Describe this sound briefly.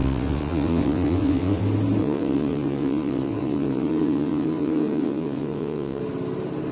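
A 2008 Pontiac G8 GT's 403-cubic-inch LS stroker V8, breathing through Kooks headers and Corsa mufflers, running loud and steady under load on a chassis dyno, its note climbing slowly in pitch.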